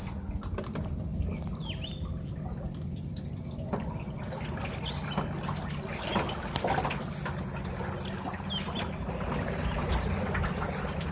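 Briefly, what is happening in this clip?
Lake water lapping and trickling against the side of a small boat, with small splashes and drips over a steady low hum.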